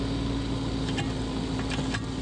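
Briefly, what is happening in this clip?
Kubota K008-3 mini excavator's small three-cylinder diesel engine running steadily while the boom, arm and bucket are worked hydraulically. There is a steady hum and a few light knocks.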